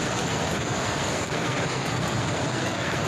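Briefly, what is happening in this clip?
Steady rushing outdoor background noise.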